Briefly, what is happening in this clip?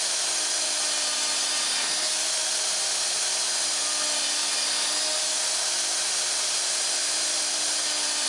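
Festool OF 2200 plunge router running steadily, its spinning bit wasting out a mortise in hardwood.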